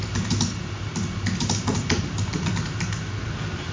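Typing on a computer keyboard: a run of quick, uneven key clicks as a password of a dozen or more characters is typed in.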